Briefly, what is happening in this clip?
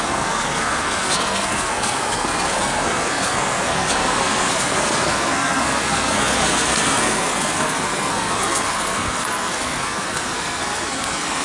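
Road traffic.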